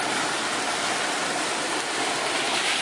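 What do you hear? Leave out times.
Steady rain falling on a city street and pavement, an even hiss throughout.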